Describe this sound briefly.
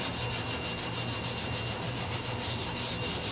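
Gloved hand scrubbing a dye-soaked applicator back and forth over a bare wooden board, rubbing diluted purple leather dye into the grain.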